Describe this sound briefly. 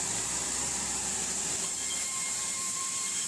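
Powered sawmill saw running continuously as timber is fed through it, giving a steady high-pitched whine over a low hum.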